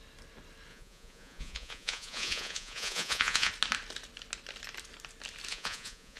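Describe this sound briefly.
Small plastic parts bag crinkling as it is handled and emptied, in two spells, with sharp clicks of small metal parts (link arms and screws) tapping against each other and the mat.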